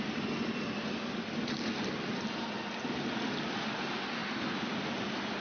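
Steady crowd noise of spectators filling an ice hockey arena during play.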